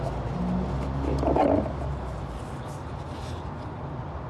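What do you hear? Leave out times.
Hand work in a car's engine bay: scattered sharp clicks, knocks and scrapes.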